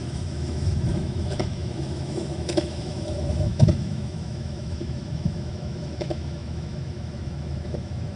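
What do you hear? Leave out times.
Steady low outdoor rumble, with a few faint ticks and clicks scattered through it.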